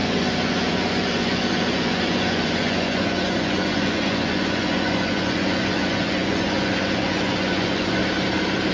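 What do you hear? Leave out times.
Electric motor of a vertical multistage boiler feed pump running steadily: a constant hum with a hiss over it, as the pump pressurises the boiler to find a water leak.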